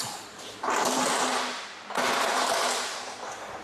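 Manual pallet jack being worked after it is set down: two rushing, hiss-like noises of about a second each, one right after the other, with a faint steady hum under them.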